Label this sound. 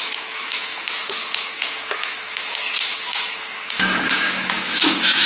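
clicks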